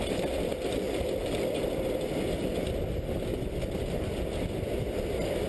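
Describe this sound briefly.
Steam locomotive running along the track, heard close up from its side: a steady, loud running noise with no break.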